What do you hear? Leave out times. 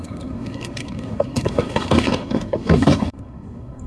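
Small rattling and clicking handling sounds over a faint steady background hiss.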